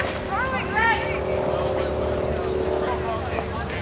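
Young voices shouting and calling out across an outdoor sports field, loudest about a second in, over a steady low hum and rumble.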